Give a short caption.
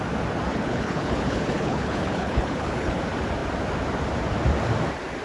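Ocean surf washing and breaking over rocky shoreline ledges: a continuous churning rush of water. Its character shifts abruptly a few times.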